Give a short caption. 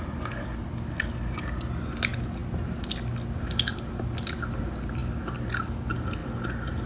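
Chewing gum close to the microphone: wet, sticky clicks and smacks at irregular intervals, over a steady low hum.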